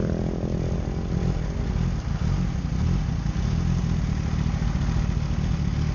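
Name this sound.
motorcycle engine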